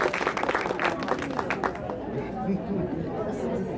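Spectators clapping together with crowd chatter; the clapping dies away about two seconds in, leaving the murmur of voices.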